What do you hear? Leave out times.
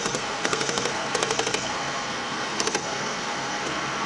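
LAV III armoured vehicle's diesel engine running steadily, heard from inside the driver's compartment.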